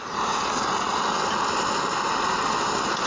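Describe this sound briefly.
Small brass pressure paraffin stove burning at full flame with a steady rushing sound, fully preheated and running hot under a pot of boiling water.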